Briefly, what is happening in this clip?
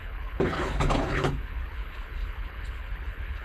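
Cardboard trading-card box being handled and opened by gloved hands.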